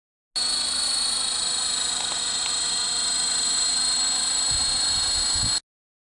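Electric RC helicopter in flight: a steady high whine from its motor and drive gears over rotor noise, cutting in abruptly about half a second in and cutting off abruptly about five and a half seconds in, with a few low thumps just before it stops.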